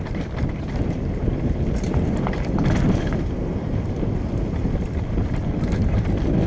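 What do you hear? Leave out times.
Mountain bike riding fast down a dusty, stony dirt trail: wind rushing over the microphone, with tyres crunching over loose dirt and the bike rattling over bumps.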